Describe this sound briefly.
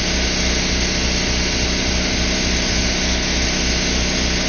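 Air spray gun hissing as base coat is sprayed onto a car hardtop, over the steady low pulsing of a running air compressor.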